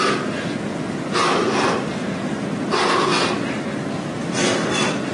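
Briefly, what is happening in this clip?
A boxer's short, sharp breaths out with his punches while shadowboxing.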